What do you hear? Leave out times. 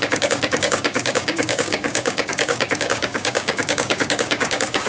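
Meccano-built twin-cylinder Stirling engine running, a rapid, steady mechanical clicking as its displacers land at each end of their travel, a sign that it is running at full performance.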